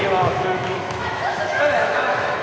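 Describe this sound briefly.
A handball bouncing on a wooden sports-hall floor amid repeated shouting from players and spectators, echoing in the large hall.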